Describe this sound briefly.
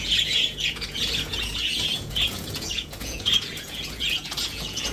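A cage full of budgerigars chattering and chirping continuously, with wings flapping as the birds are disturbed and caught by hand. A steady low hum sits underneath.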